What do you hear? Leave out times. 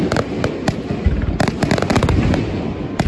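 Aerial firework shells bursting in a rapid barrage: many sharp bangs in quick succession over a low rolling rumble of echoes off the surrounding mountains.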